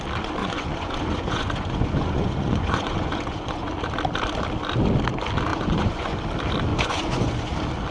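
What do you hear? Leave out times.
Mountain bike riding down a dirt and gravel trail: wind buffeting the microphone, tyres rolling over the dirt, and the bike rattling with frequent knocks over bumps.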